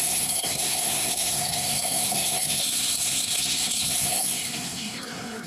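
Battery-powered hydraulic crimping tool's electric motor and pump running steadily with a constant whine, pumping its ram, then stopping about four and a half seconds in.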